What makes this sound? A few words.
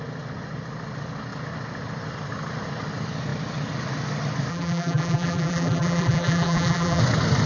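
diesel locomotive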